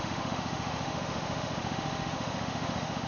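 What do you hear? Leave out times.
Kohler Courage 25 hp engine on a Cub Cadet i1050 zero-turn mower running steadily, with an even firing rhythm.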